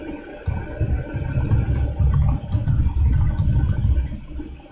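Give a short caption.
Typing on a computer keyboard: scattered key clicks and short runs of keystrokes, with a low rumble coming and going underneath.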